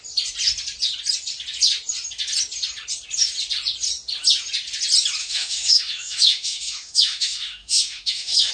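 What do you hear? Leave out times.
A group of small songbirds chirping rapidly and without a break.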